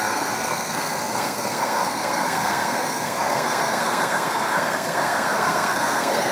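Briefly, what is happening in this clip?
Handheld gas torch burning with a steady, loud hiss as it lights a small fire of debris.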